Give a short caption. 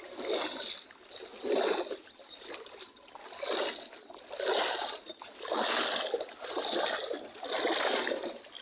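A person wading through shallow water, splashing and sloshing.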